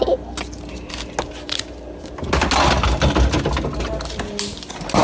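Irregular clicks and knocks of objects being handled close to the microphone, with two louder knocks, one about two and a half seconds in and one near the end.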